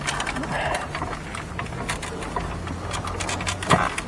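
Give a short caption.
Scattered small clicks, knocks and rattles of hard plastic trim and metal as the radio unit and its fascia are handled and worked loose from the dashboard.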